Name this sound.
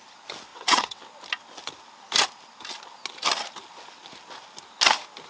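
shovel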